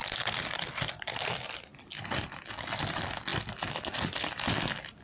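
Packaging crinkling and rustling as it is handled, a dense run of small crackles that stops about four and a half seconds in.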